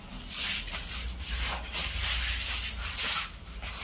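A thick rubber hydraulic breaker hose being pulled about and handled, its rubber cover swishing and rubbing in irregular strokes, with a sharp knock about half a second in.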